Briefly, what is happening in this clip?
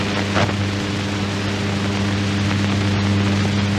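Background noise of an old 1940s film soundtrack: a steady hum under hiss with scattered faint crackles.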